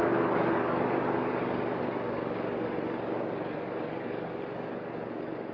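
Cub Cadet ZTS1 zero-turn riding mower running as it drives away, its engine sound fading steadily.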